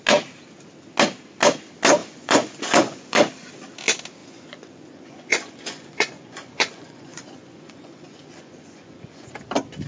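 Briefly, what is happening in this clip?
Hammering.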